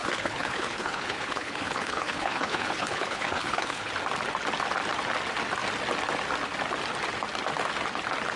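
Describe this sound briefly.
Steady rain falling, a dense, even patter of many drops.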